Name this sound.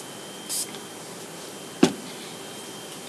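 hair spray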